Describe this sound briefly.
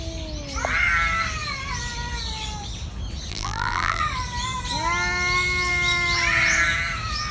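Cats yowling.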